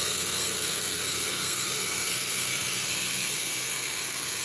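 Belt grinder with a coarse 24-grit belt grinding the bevel of a steel knife blade held in a jig: a steady high hiss of steel on abrasive as the main stock is removed from the bevel.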